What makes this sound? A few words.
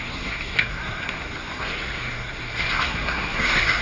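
kayak paddle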